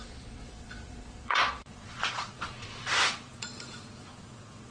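A small steel rivet handled against the top of a steel rivet staking anvil while its head is set into the anvil's rounded pocket: one sharp metal knock about one and a half seconds in, then a few soft scrapes and light clicks.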